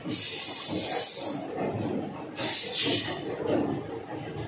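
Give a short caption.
Indian Railways passenger coaches running past close alongside.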